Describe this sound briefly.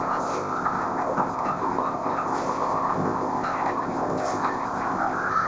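A large flock of laying hens in a crowded shed clucking and chattering all together, a dense, continuous din of overlapping calls.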